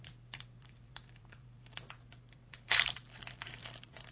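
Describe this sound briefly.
Foil wrapper of a Pokémon trading card booster pack crinkling and tearing as it is pulled open by hand: irregular crackles.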